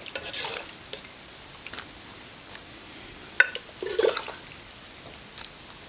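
A metal ladle scoops thick stew from a metal pot and tips it into a steel bowl. There are a few sharp clinks of metal on metal and soft wet splashes.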